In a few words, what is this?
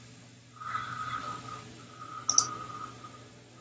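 whispering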